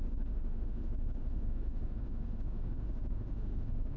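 Car cabin noise at highway speed: a steady low rumble of engine and tyres on the road, with a faint steady hum that fades out about halfway through.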